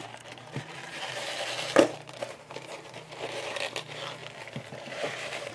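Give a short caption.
Soft leather bag being worked and turned right side out by hand: continuous crinkling and rustling of the leather.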